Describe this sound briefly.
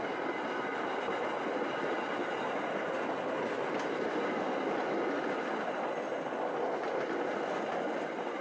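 MBTA commuter rail coaches passing close by at speed: a steady, loud rush of wheel and rail noise, with a thin high whine slowly rising in pitch.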